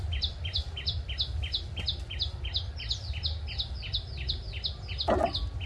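A bird calls a fast, even series of short downward-slurred chirps, about three a second, over a low steady background rumble. A brief, louder knock comes near the end.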